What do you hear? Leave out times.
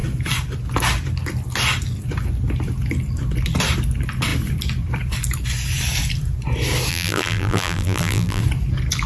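A person chewing mouthfuls of brisket stir-fry, with wet mouth noises and scattered sharp clicks of a metal spoon at the plate and mouth.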